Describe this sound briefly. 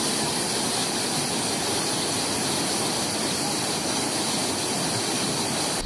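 Muddy flash-flood water rushing down a wadi and pouring over a stone weir, a steady roar of water.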